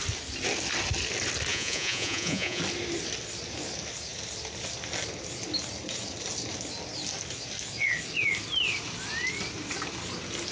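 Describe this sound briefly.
Garden hose spray nozzle sprinkling water over leaves and plants, a steady hiss and patter.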